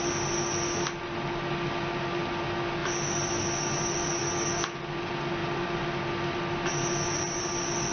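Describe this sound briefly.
Flow-type ultrasonic tank running with its water circulating: a steady hum and rush of water.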